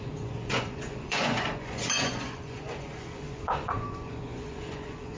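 Kitchenware clattering: a light knock, then two louder clanks under a second apart, each ringing briefly, then two quick sharp clicks, the second leaving a short ringing tone.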